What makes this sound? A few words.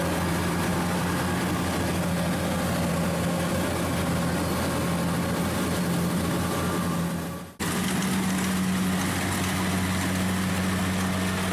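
combine harvester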